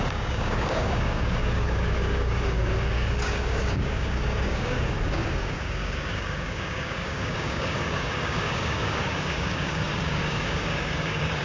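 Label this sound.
diesel truck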